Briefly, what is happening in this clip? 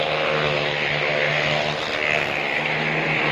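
Motorcycle engines and a small car's engine running hard and steadily as they circle the vertical wooden wall of a well-of-death drum, the engine notes rising and falling.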